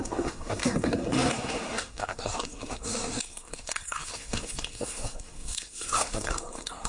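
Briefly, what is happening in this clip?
A person chewing and biting food close to a clip-on lavalier microphone, with irregular mouth clicks and smacks throughout.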